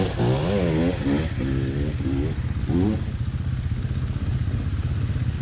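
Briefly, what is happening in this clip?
Off-road dirt bike engines running, with the nearest bike's revs rising and falling repeatedly as it is throttled through a shallow creek. Water splashes around the wheels.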